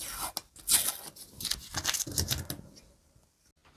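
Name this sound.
block plane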